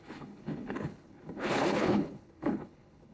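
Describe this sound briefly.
Cardboard box sleeve being handled and slid off a hard plastic carry case.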